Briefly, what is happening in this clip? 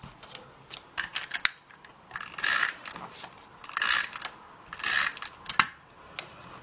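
Snail adhesive tape runner pulled across small cardstock squares.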